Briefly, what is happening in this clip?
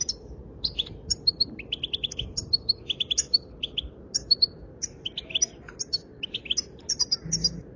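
Female European goldfinch calling.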